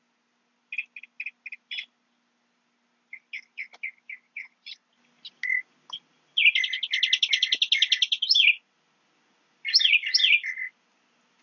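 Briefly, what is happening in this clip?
A songbird calling.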